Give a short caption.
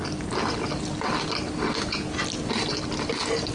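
A person chewing and biting fried pork, rice and stir-fried cabbage close to the microphone: irregular sharp crunches and mouth clicks, over a steady low hum.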